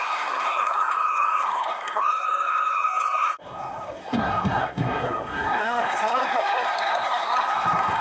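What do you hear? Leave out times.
Soccer crowd cheering and shouting, with many long yells over one another, as a goal is scored. The cheering drops out briefly at a few edits.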